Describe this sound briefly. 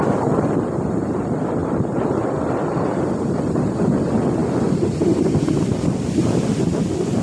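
Wind buffeting the microphone over the steady rush of breaking surf, loud and unbroken.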